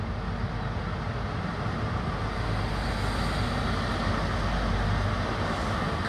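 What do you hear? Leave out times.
Class 43 HST power car's diesel engine and the train's wheels rumbling as the train runs in past the platform.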